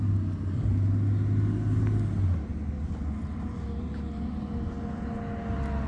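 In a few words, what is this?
garbage truck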